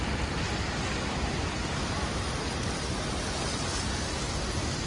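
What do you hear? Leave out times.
Steady city road traffic: cars passing with engine rumble and tyre hiss on rain-wet pavement.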